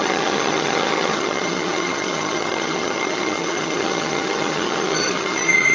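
Ninja Foodi XL Pro air fry oven's convection fan running steadily, then the oven beeping about five and a half seconds in as the cooking timer runs out. After the beeps the fan noise drops.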